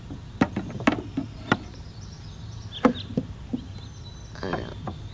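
Sharp wooden knocks and clicks, six or so, spaced irregularly, as a wooden food box is set down and its lid opened, over a faint steady hum.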